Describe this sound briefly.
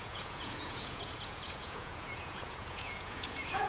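Crickets trilling in a steady, high-pitched chorus, with scattered faint rustles and clicks from a dog pushing through tall brush.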